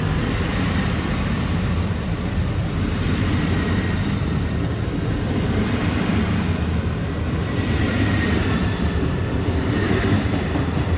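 Double-deck passenger coaches of an electric-hauled train rolling past at close range: a steady heavy rumble of steel wheels on the rails. It fades near the end as the train draws away.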